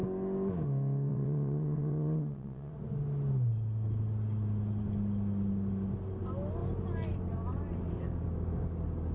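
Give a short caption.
Turbocharged VW Golf GTI four-cylinder engine heard from inside the cabin while driving.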